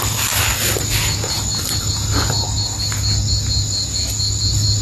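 Crickets chirping faintly, a steady high trill with a pulsing chirp beneath it, and a few soft clicks.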